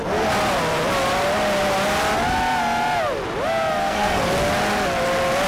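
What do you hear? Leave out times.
FPV quadcopter's brushless motors whining through the onboard camera, several close tones rising and falling with the throttle, over a rushing wind noise.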